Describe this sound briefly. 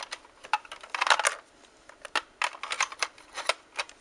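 Hard plastic toy figurines and a plastic toy car being handled: an irregular string of sharp clicks, taps and rattles, with a couple of short scrapes.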